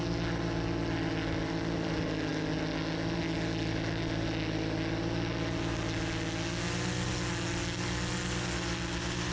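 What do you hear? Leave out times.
STIHL FS 131 R string trimmer's 4-MIX engine running at high throttle while the line cuts grass along a sidewalk edge.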